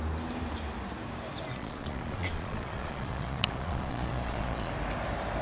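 Hands working butter into flour in a plastic bowl, against a steady low hum and a few short high chirps, with one sharp click about three and a half seconds in.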